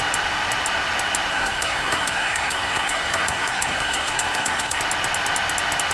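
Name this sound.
machine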